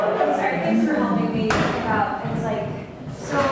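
A white metal folding chair is set down on the stage floor with a single sharp thump a little under one and a half seconds in, over voices.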